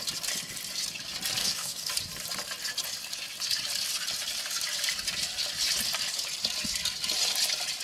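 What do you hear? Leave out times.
Water splashing and dripping off a fishing net as its catch of small fish, crabs and eels is shaken out into a metal basin floating in shallow water, with many small patters and ticks throughout.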